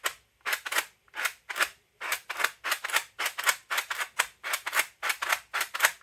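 3D-printed plastic seven-segment mechanical counter being worked by thumb on its push button, each press ratcheting the segments to the next digit. Sharp plastic clicks, mostly in quick pairs, about two presses a second.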